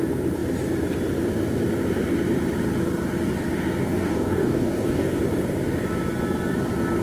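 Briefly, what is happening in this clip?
Diesel-electric freight locomotives of a BNSF coal train working under load, pulling full coal hoppers slowly up a 1% grade. A steady low engine drone that grows gradually louder as the locomotives come closer.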